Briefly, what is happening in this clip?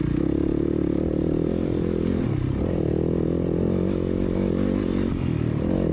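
Off-road dirt bike engine running under hard throttle, revs rising and falling as the rider blips and shifts, with steady rattle from the bike and trail.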